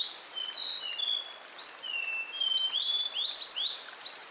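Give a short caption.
Songbirds singing in short, varied phrases of chirps and quick runs of sharp downward notes, over the steady rush of a small waterfall.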